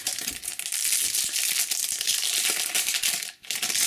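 Trading-card booster pack being torn open and its shiny wrapper crinkled in the hands: a dense crackle for about three and a half seconds, a brief break, then more crinkling near the end.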